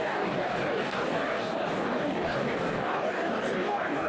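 Crowd chatter: many voices talking over one another at a steady level.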